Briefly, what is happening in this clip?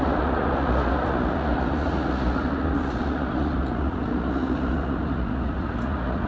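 A train running on the rails.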